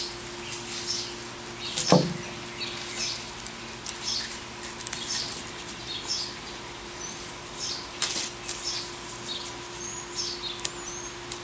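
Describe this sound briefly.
Small birds chirping in short high calls, with rustling as a leafy bamboo sprig is brushed about over a wooden table, and a steady low hum underneath.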